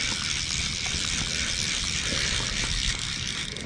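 Steady hiss of light rain falling on the lake and the angler's gear, easing off near the end.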